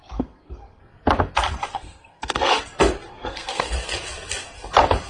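Trading cards and their cardboard packaging being handled: a run of sharp clicks, taps and rustles, the loudest about five seconds in.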